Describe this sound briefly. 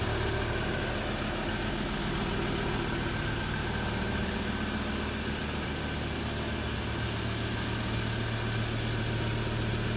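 Fire-brigade pickup's engine idling steadily, a low even hum that holds its pitch throughout.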